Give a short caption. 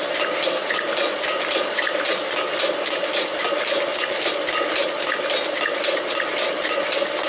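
Pillar drill running a milling cutter as a makeshift milling machine, cutting into a metal throttle-lever housing blank as the cross-slide table is fed by hand.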